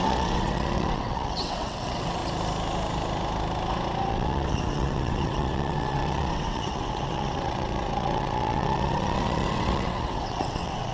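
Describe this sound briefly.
Go-kart engine heard from on board, its revs rising and falling again and again as the kart laps.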